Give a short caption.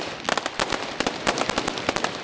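Fireworks display: a dense, continuous barrage of rapid bangs and crackles from ground-launched comets and small aerial bursts, over a steady hiss.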